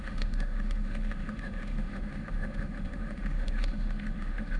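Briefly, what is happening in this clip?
Bicycle riding on asphalt: low rumble from wind and tyres on the handlebar-mounted camera, a steady hum under it, and scattered light clicks and rattles from the bike.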